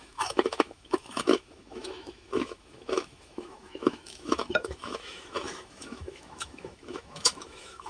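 Close-miked eating sounds: chewing and biting into crispy chicharon bagnet (deep-fried pork belly), with many irregular sharp crunches and crackles, several a second.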